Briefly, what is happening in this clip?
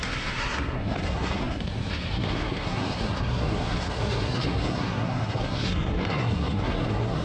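Wind buffeting a GoPro's microphone while skiing downhill, a loud, steady rush with heavy low rumble, mixed with skis hissing and scraping over packed snow.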